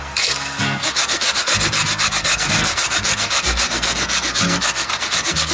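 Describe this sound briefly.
Folding pruning saw cutting through a green tree trunk: a quick, even run of rasping strokes of the coarse-toothed blade through the wood.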